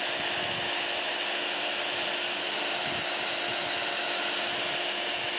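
Handheld power sander running steadily against metal pipe: a high, even whine over a rough hiss. It is sanding the tube bare as prep for welding.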